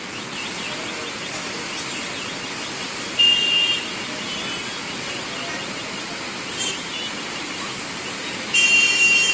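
Steady town traffic noise with a high-pitched vehicle horn honking twice: a short honk about three seconds in and a longer one of about a second near the end, with a brief beep in between.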